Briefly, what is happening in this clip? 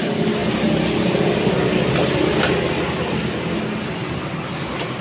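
Canon MG2570S inkjet printer running its power-on initialization.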